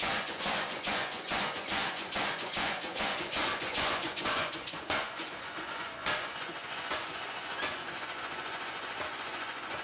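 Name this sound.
power hammer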